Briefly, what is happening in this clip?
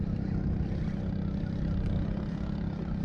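Boat engine running steadily with an even low hum that holds its pitch, with a few faint clicks over it.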